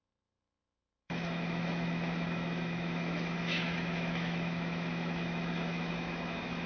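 MINI-STAR soymilk plant machinery running with a steady hum, cutting in suddenly after about a second and a half of silence, with a brief sharper noise about three and a half seconds in.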